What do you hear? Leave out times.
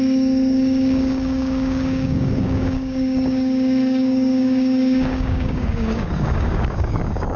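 TBS Discovery Pro quadcopter's motors and propellers buzzing with a steady pitched hum, heard close up from the camera on its frame.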